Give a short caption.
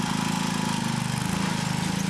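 Sears ST16 garden tractor engine running steadily as the tractor drives across the garden, with a thin high whine over the engine note.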